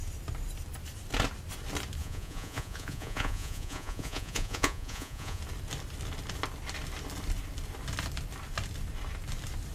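A block of gym chalk squeezed and crumbled by hand: faint, irregular soft crunches and crackles, with hands pressing into loose chalk powder near the end.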